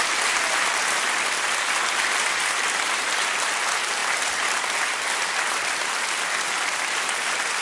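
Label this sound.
applause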